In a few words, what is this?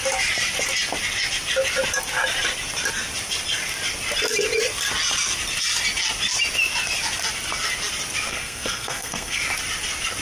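cookware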